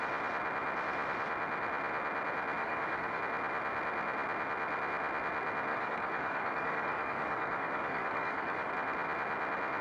La Galaube-Tarn 81-France / Conspiracy And Crash/Lab01/Install+capt. sonores/Isio4 <++
CONSPIRACY AND CRASH0809022008
>CAPTATIONS SONORES DES FREQ.RADIO AM/ FLUX ALEATOIRE
>ANTENNE RELAI BASE MILITAIRE/
SOUS MARIN/FRANCE
INSTALLATION>